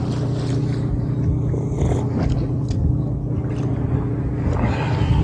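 Fishing boat's engine running with a steady low hum, with a few faint knocks over it.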